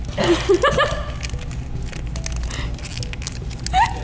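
Crinkling of foil booster-pack wrappers as packs are handled and torn open, with a short burst of laughter about a second in and a brief rising vocal sound near the end.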